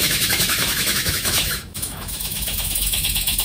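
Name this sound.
hand rubbing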